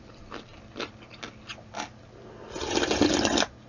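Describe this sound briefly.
A person eating instant ramen close to the microphone.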